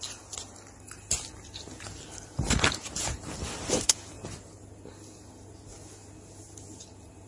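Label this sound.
handling noise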